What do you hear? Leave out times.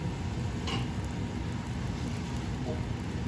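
Steady low rush of commercial gas stove burners under a steel pan of simmering broth, with scattered clinks of pans and utensils.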